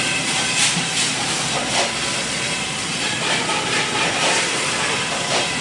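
Automatic weighing and packaging line for coil springs, a multihead weigher feeding a vertical bagging machine, running with a steady hiss and short sharp sounds about once a second.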